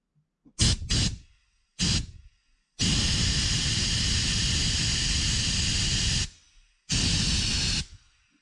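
Air blow gun on a workshop compressed-air line blasting air in hissing bursts: three short squirts, then a long blast of about three and a half seconds, then a shorter one of about a second near the end.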